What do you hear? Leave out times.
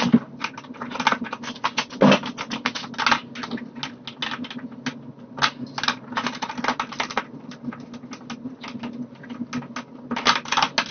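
Scattered light clicks, ticks and scrapes of small tools, nuts and bolts on a plastic rear fender as the fender-mount nuts are tightened.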